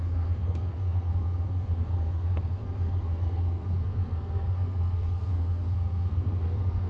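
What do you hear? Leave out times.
Steady low roar of a gas burner under a large pot of boiling bakso broth, unbroken throughout, with a few faint clinks of a metal ladle against the pot.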